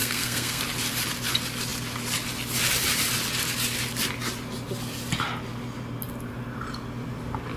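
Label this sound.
paper napkin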